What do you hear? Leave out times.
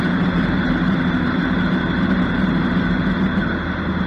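Cessna 152's 150 hp Lycoming O-320 engine and propeller running steadily at climb power, heard from under the wing.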